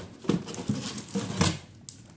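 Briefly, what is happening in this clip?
Handling noise of craft supplies and their plastic packaging: a series of short crinkles, rustles and light knocks as items are moved and set down.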